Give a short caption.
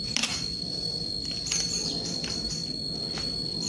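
Birds chirping again and again over a steady high-pitched insect drone.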